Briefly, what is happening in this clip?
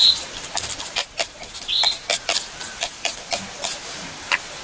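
Metal spoon clinking and scraping against a ceramic plate while stirring a wet minced snail-and-pork filling: irregular sharp clicks and taps, with a few short high squeaks among them.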